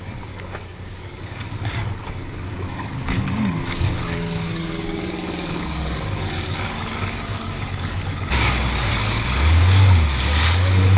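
Kawasaki Ultra LX jet ski's four-stroke engine idling low, then opened up about eight and a half seconds in, with a rush of water as the craft gets under way.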